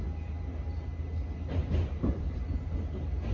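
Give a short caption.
Inside a moving R68 subway car: the steady low rumble of the train running on the rails.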